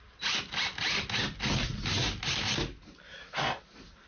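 Cordless drill with a wood bit boring a starter hole through a birch plywood panel: a run of short rasping bursts of cutting noise, about three a second, as the bit is worked through the wood.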